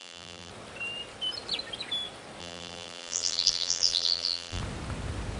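Birds singing: a few thin high whistles, then a quick run of high chirps stepping down in pitch, over a faint hiss. A low rumble comes in near the end.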